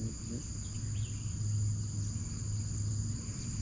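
Steady high buzzing of insects, over a low steady hum.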